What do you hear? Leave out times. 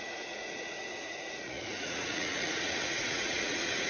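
Lavor Taurus PR wet and dry vacuum cleaner running, a steady whooshing motor noise with a thin high whine.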